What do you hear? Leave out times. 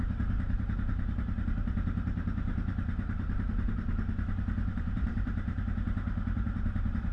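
Yamaha XT660X single-cylinder engine idling through aftermarket Leo Vince exhausts.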